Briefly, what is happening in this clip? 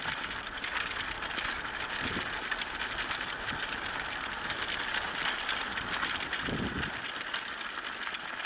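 Wheels of a dog-training rig rolling over a bumpy gravel trail behind a running team of four sled dogs: a steady gritty rumble.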